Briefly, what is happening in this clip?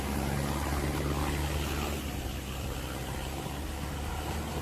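Off-road 4x4 engine running steadily under load while driving through deep floodwater, with water rushing and splashing against the vehicle.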